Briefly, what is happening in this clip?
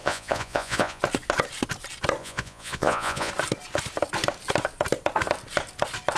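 Hand food preparation.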